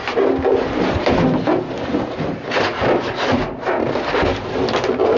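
A sheet of 2-inch foil-faced polyiso foam board being pushed and shifted by hand against the steel ceiling of a shipping container: irregular scraping and rubbing with sharp knocks.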